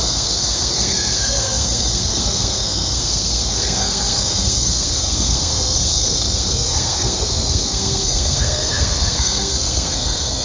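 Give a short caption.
Steady insect chorus: a continuous shrill high trill of many calling insects.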